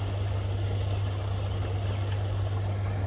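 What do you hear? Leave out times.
A steady low hum with no change in level or pitch, with a few faint clicks now and then.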